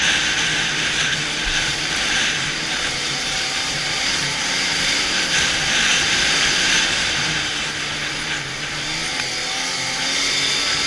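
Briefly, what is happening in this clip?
Arctic Cat snowmobile engine running along a trail, its pitch rising and falling as the throttle changes, over a constant hiss.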